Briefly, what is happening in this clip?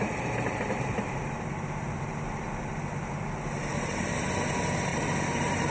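Steyr CVT 6240 tractor's six-cylinder diesel engine running steadily as the tractor works the field on rubber tracks.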